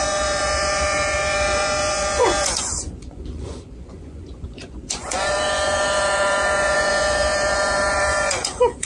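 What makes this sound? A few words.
rotary tool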